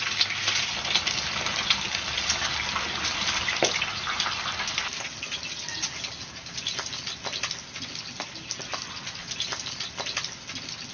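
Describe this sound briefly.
Eggs frying in hot oil on a black iron griddle, a dense crackling sizzle with scattered pops.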